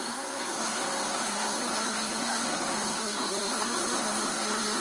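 Electric countertop blender running steadily at speed, its motor giving a constant whine and hum as it mixes thin liquid batter of eggs, water and oil.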